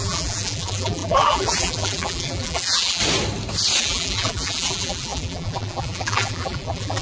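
Chickens clucking softly while foraging, with a few short scraping rustles in dry leaf litter, the loudest about two and a half and three and a half seconds in.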